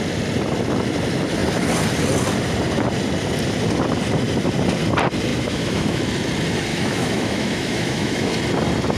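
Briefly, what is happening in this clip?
Steady wind rush on the microphone of a moving motorcycle, with the bike's running and road noise underneath.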